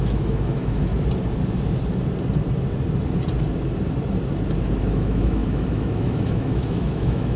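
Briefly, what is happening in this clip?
Car driving up a paved mountain road, heard from inside the cabin: a steady low rumble of engine and tyres.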